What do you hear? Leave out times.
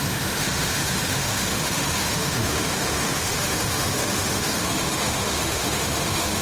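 Waterfall rushing close by: a steady, unbroken noise of falling water.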